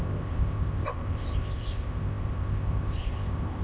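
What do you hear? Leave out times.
Steady wind rumble on the microphone.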